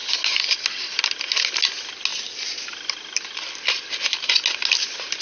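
A craft knife scraping along the paper seal of a small plastic toy box, with handling of the box: a scattered run of light, sharp clicks and scratches.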